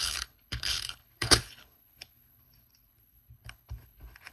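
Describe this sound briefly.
A handheld adhesive tape runner drawn across card stock in four groups of several quick strokes, with paper and card handled more quietly between the groups.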